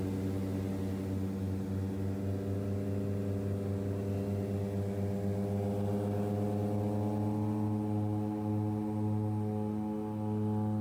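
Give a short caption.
Twin Otter's Pratt & Whitney PT6A turboprop engines and propellers droning steadily, heard from inside the cabin.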